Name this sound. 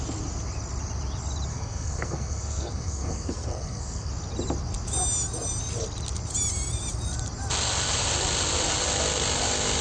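jigsaw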